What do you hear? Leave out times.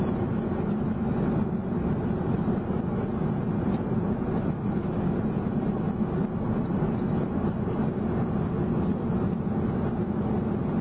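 Jet airliner cabin noise heard from a window seat during descent: a steady, loud rush of engines and airflow.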